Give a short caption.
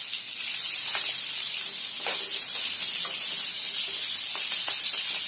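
Stuffed green chillies frying in hot oil in a non-stick pan.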